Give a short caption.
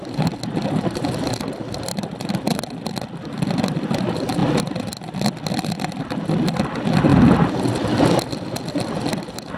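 Wind rushing over the microphone of a camera on a bicycle riding at about 19 mph, swelling and fading in gusts, with tyre and road noise beneath.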